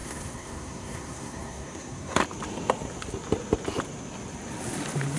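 Footsteps crunching through pine straw and twigs on a forest floor, with a cluster of sharp snaps and cracks about halfway through, over a steady high hum.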